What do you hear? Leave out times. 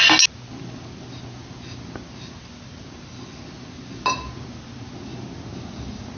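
Hand tools and a steel tube being handled on a metal jig.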